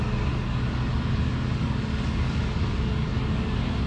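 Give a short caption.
Claas Lexion 430 combine harvester running steadily while threshing rapeseed.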